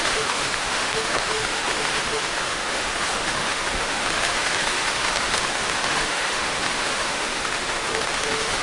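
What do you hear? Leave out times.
Steady rain falling.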